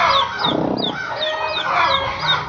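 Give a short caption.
Newly hatched chicks peeping constantly in short, high, falling chirps, over repeated clucking and calling from chickens.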